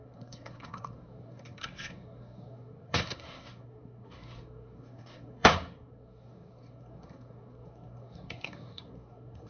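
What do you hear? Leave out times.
Eggshells being knocked against a frying pan and cracked open by hand: several separate sharp knocks, a few in quick pairs, with quiet stretches between as the eggs go into the pan one at a time.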